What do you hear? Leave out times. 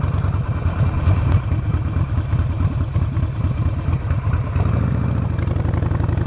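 Harley-Davidson Sportster 48's air-cooled 1200 cc V-twin running at low road speed, heard from the rider's seat. Its pitch rises and drops back a few times as the bike pulls away and eases off.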